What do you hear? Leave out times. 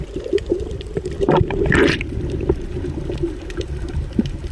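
Underwater audio picked up by a camera submerged in the sea.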